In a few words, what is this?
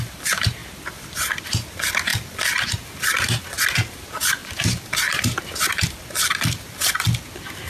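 playing cards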